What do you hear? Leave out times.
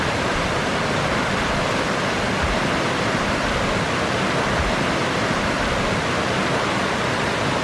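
Steady rushing of a small forest stream running over rocks.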